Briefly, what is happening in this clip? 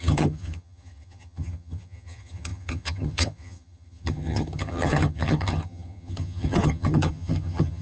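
Clicks and rattles of plastic and metal as hands work the factory CD player and radio unit of a 2011 Ford Mustang loose and slide it out of the dash.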